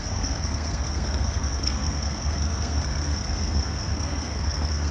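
Crickets chirping in a continuous high, pulsing trill over a steady low hum from the standing train's idling engine.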